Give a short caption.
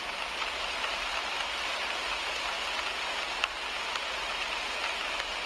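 Steady rain falling on a car windshield: an even hiss with faint scattered drop ticks.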